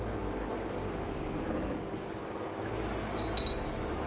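A glass bottle clinks briefly, about three and a half seconds in, as it is lifted from the table, over a steady low hum.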